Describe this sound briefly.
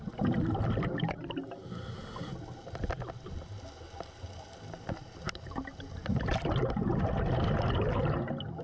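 Scuba regulator breathing underwater.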